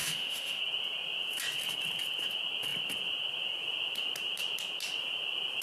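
A steady high-pitched chorus of spring peepers, with several sharp clicks over it: the loudest about one and a half seconds in, then a quick run of them about three and a half to four and a half seconds in.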